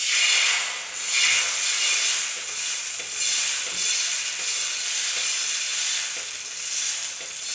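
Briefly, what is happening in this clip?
Water and oil sizzling on a hot plain (non-nonstick) iron tawa.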